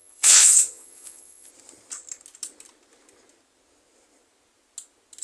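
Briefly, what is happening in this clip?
Plastic Lego bricks of a brick-built belt-fed machine gun model clattering as it is worked by hand.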